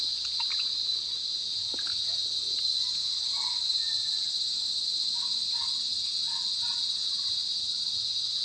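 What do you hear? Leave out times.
Steady, high-pitched chorus of insects: one unbroken shrill drone that keeps an even level.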